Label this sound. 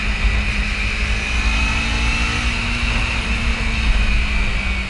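motorcycle engine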